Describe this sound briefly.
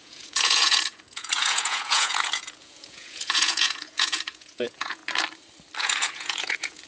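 Mussels and clams being tipped into a pan of hot oil in repeated bursts: the shells clatter and clink against the pan and each other, with a hissing sizzle each time. The chef calls it a lovely lively noise.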